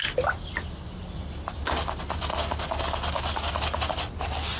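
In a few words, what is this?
scrubbing brush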